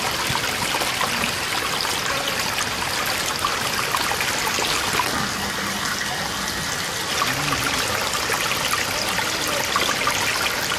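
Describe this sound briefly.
Shallow spring-fed stream trickling steadily over mossy stones and small cascades.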